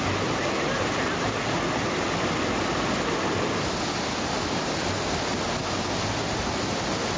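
Loud, steady rushing of a rain-swollen rocky river, its whitewater cascading over boulders.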